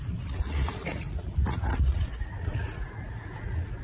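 Footsteps and hand-held phone handling noise while walking on garden ground: an irregular low rumble with a few sharper knocks, the loudest about two seconds in.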